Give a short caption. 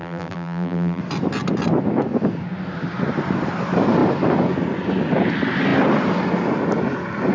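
Wind rushing over a phone's microphone on a moving bicycle, with road traffic underneath.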